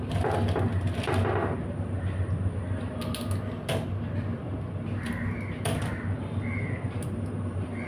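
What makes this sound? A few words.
crow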